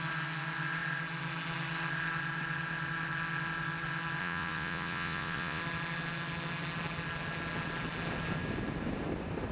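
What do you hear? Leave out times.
Multirotor drone's electric motors and propellers buzzing steadily in flight, heard from the craft's own camera.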